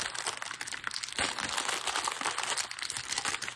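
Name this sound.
plastic bags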